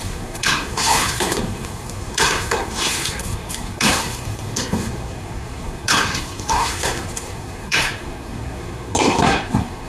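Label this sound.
pot stirring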